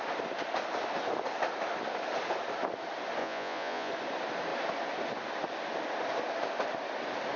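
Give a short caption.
Suburban electric train running at speed, heard from inside a passenger car.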